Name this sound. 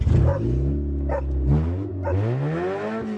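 engine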